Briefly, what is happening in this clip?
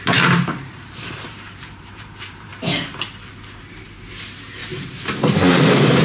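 Tinsel garland being handled.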